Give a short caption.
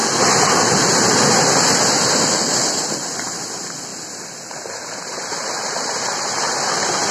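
Ocean surf breaking and washing up a beach of dark sand and rounded stones.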